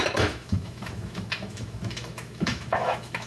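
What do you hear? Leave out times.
Bowls and dishes being taken out and handled: scattered clinks and knocks of crockery, a few of them sharper, over a faint steady hum.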